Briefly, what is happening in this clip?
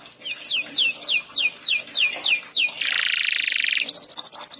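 Domestic canary singing.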